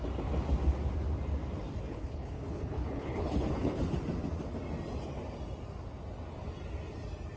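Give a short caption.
Freight train of enclosed autorack cars rolling past close by.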